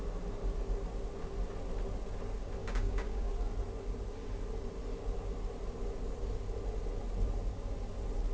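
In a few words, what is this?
elevator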